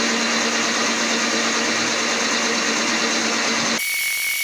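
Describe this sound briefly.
Countertop blender running on a liquid cake batter: a few clicks.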